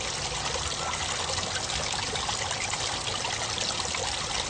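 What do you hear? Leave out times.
Small garden waterfall: thin streams of water trickling off a rock ledge and splashing steadily into a pond.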